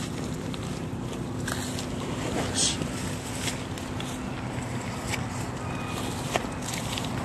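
Rustling and scattered light knocks of a handheld phone being moved against a hooded sweatshirt, over a steady low hum.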